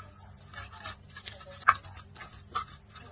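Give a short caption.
Hand pestle crushing and grinding red chillies, garlic and salt on a flat cobek mortar: rough scraping and crackling, broken by sharp knocks of the pestle on the mortar.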